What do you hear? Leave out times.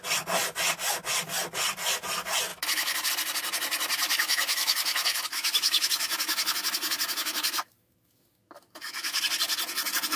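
Light scattered clicks and taps of tools being handled.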